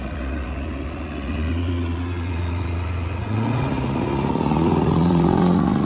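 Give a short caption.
1996 Ford F-250 pickup's engine running as the truck pulls away and drives off.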